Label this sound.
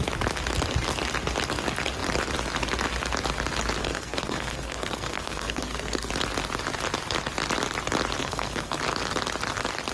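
rain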